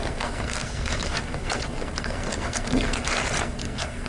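Small irregular clicks, taps and scrapes of hands working epoxy-coated hinges into the hinge slots of a model airplane's aileron and wing, with a faint steady hum underneath.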